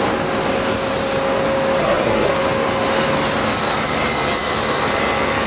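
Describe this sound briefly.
Steady running of heavy port machinery, an even mechanical din with a constant whine through it, as a railcar is moved along the quay.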